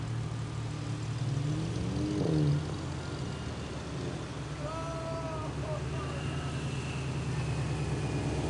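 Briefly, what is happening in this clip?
Cars driving past slowly one after another, engines running with a steady low drone. Two loud, high-pitched, wavering squeals.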